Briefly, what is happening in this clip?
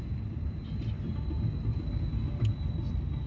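Steady low rumble of road and engine noise heard from inside a moving car, with a few faint clicks.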